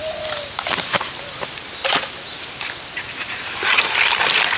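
Outdoor birds giving short chirps, with a few sharp clicks and knocks from plastic containers being handled, then a louder rustling scrape near the end.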